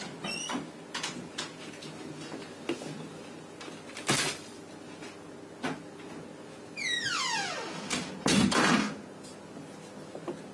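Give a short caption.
Scattered knocks and clicks in a small room.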